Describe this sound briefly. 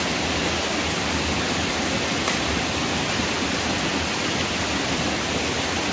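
Steady rushing of running water from a forest stream.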